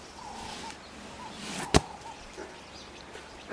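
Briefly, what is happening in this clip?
African elephant rubbing its body against a tree trunk: hide scraping on bark.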